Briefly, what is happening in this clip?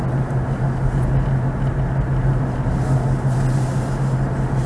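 Steady engine hum and tyre noise of a car being driven, heard inside its cabin, with a constant low drone.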